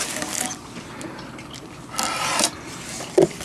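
Plastic wrapping on a trading-card tin being handled and pulled: brief crinkling rustles, the loudest about two seconds in, with sharp clicks of the wrap or tin at the start, after that rustle and near the end.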